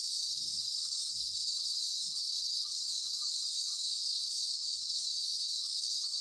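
Cicada singing: a continuous, steady, high-pitched buzz.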